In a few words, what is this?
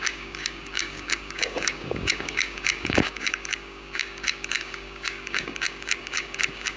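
knife scraping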